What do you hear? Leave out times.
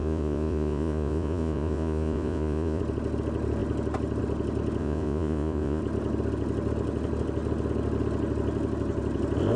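Honda Gyro X (TD01) 49 cc two-stroke single-cylinder engine idling steadily.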